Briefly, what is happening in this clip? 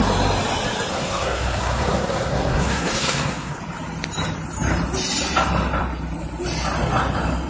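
Front-loader garbage truck's diesel engine running as it pulls up to the dumpsters.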